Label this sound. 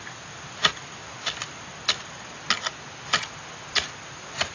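taps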